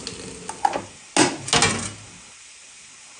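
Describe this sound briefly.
Glass teapot, tea glasses and china plates clinking and knocking on a wooden table.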